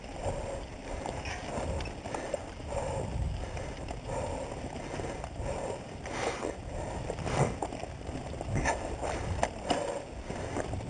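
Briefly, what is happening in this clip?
Mountain bike riding over a dirt trail: wind on the microphone and tyres rumbling on the dirt.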